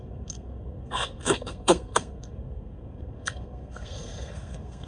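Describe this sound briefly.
Close-miked eating sounds.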